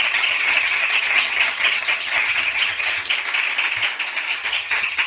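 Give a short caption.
A live audience applauding.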